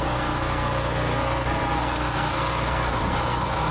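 A small engine on a bowfishing boat running steadily at idle, a constant drone that does not change in pitch.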